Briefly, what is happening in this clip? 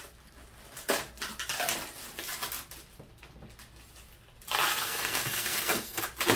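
Plastic wrapping crinkling and rustling in irregular bursts as it is peeled off an acrylic storage cabinet.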